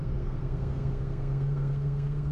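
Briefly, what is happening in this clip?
Onboard sound of a Volvo 850R's turbocharged five-cylinder engine pulling on track, its pitch rising and falling with speed.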